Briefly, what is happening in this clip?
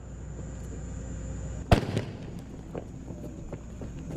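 Firecrackers going off.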